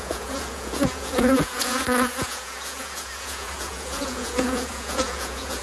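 Honeybees buzzing around an open hive, with single bees droning loudly close past the microphone about a second and a half and two seconds in. A few brief knocks come in among them.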